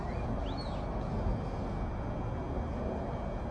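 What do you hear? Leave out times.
Steady low background hum of a large workshop.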